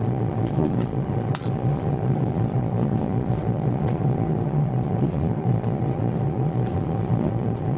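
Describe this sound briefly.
KiHa 261 series diesel express train running at speed, heard from inside the carriage: a steady drone of engine and rail noise.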